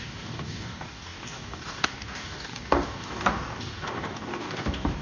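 Water trickling from a partly ice-blocked pipe into a plastic IBC tote, with a few light knocks as the pipe is handled, about two, three and five seconds in.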